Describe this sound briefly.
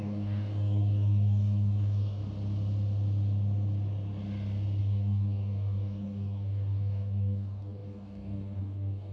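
Twin-engine turboprop floatplane, a DHC-6 Twin Otter, at takeoff power.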